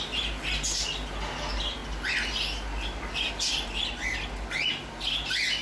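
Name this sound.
parrot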